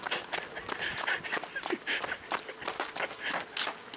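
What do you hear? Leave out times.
Footsteps of a person walking across a packed dirt yard, a long run of irregular steps.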